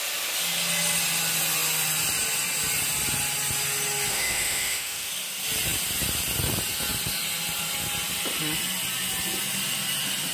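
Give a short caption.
A loud, steady mechanical rattling noise that runs without a break and stops abruptly.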